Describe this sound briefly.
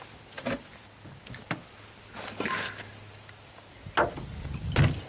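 Handling noises.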